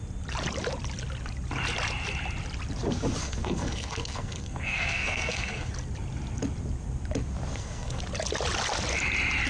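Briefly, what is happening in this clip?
Water splashing as a large striped bass thrashes at the surface beside a kayak and a hand grabs it.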